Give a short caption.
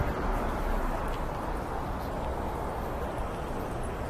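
Steady hum of road traffic along a city street.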